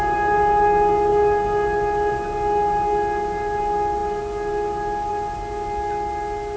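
A sustained ringing tone with several overtones, slowly fading away.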